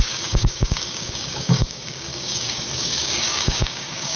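Butter sizzling and foaming in hot oil in a frying pan, a steady hiss with several sharp spits and pops in the first second and a few more later.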